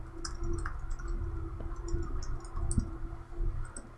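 Computer keyboard typing: a run of quick, irregular keystroke clicks, with a faint steady hum underneath.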